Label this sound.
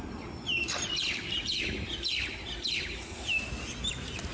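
bird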